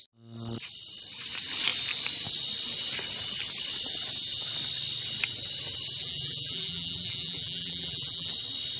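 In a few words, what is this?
cricket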